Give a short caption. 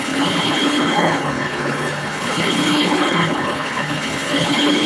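Upright vacuum cleaner running over carpet.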